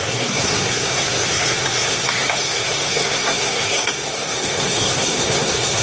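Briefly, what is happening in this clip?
A steady hiss that grows slowly louder, with a few light clicks and knocks from the plastic housing of a small chainsaw as it is handled and reassembled.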